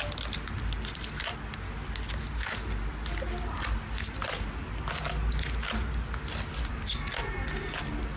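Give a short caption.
Slime being squished and kneaded by hand in a plastic bowl, with frequent sharp, sticky clicks and pops.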